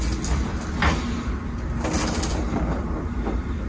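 Low steady room hum, with one short sharp click about a second in and a few fainter ticks after it.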